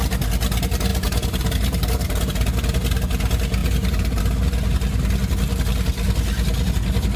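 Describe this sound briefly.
Performance speedboat's engine running at low speed as it idles in toward the ramp, a steady low rumble.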